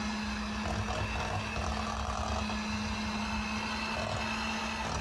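Electric hand mixer running steadily with a single beater, whipping boiled potatoes into mash, with a few short knocks along the way.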